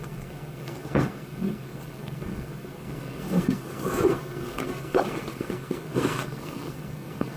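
Hands handling a Louis Vuitton Speedy 25 coated-canvas handbag and reaching inside it: a few scattered soft knocks and clicks with short rustles, over a low steady hum.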